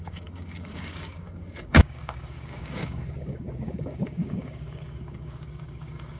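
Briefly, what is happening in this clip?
Vehicle engine idling as a steady low hum.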